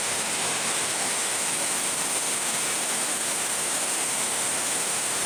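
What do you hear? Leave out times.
Multi-tiered waterfall cascading over terraced rock tiers: a loud, unbroken rush of falling and splashing water, steady throughout.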